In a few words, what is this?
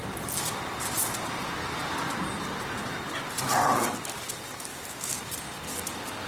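dog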